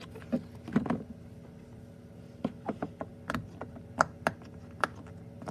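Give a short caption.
Silicone push-pop bubble fidget toys being pressed by fingers.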